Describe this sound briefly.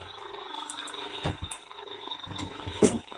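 A compressor used as a vacuum pump runs steadily with a regular pulsing hum, drawing vacuum on a bagged wing mould. Over it come knocks of heavy weight blocks being set down on the mould.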